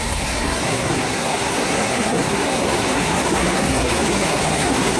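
Surf of strong waves breaking and washing up a sandy beach, a steady rushing that grows slowly louder.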